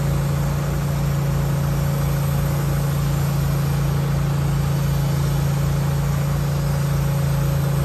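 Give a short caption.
Wood-Mizer LT15 bandsaw mill's engine running steadily under load while its band blade cuts along a pine log.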